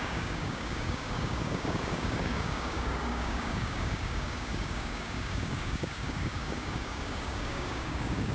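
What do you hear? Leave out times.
Steady road traffic.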